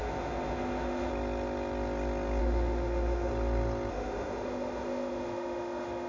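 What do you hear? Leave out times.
Steady electrical hum of aquarium equipment, a drone of several steady tones.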